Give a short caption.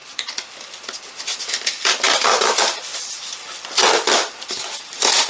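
A cardboard shipping box being pulled and torn open by hand.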